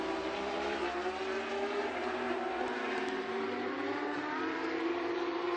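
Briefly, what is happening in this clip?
Several superbike racing motorcycles running through the corners, their engine notes overlapping, climbing under acceleration and dropping at each gear change.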